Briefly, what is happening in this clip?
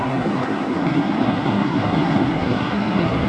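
Wind buffeting the microphone over a low rumble.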